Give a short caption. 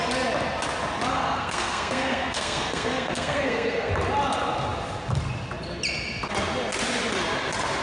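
Badminton rackets striking shuttlecocks in a multi-shuttle feeding drill.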